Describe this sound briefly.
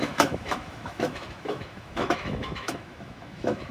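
Wiegand alpine coaster sled running along its steel tube track: a steady rumble from the wheels with irregular clacks and knocks as the sled rattles over the rails.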